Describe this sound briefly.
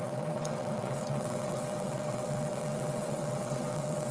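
Steady electric motor hum with one held tone under a constant air hiss: the spray booth's extractor fan and the air supply of an Iwata TR2 airbrush running while the airbrush sprays paint.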